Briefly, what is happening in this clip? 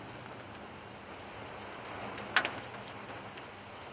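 Steady rain falling on pavement and roofs.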